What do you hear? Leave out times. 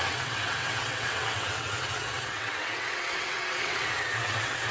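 Cheap table saw ripping a long black locust plank: the motor and blade run with a steady whine, and the pitch sags and recovers a few times as the cut loads the blade.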